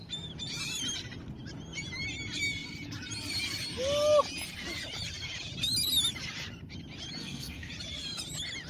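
A large flock of gulls calling over one another, a dense chatter of high squawks that is busiest in the middle, with one lower arching call about three and a half seconds in.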